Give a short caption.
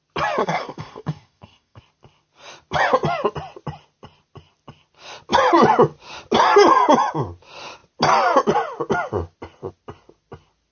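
A person coughing in repeated fits.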